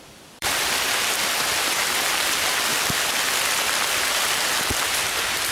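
Heavy rain pouring down, a loud steady hiss that cuts in sharply about half a second in after a faint steady hiss; two soft low thumps come through it near the middle.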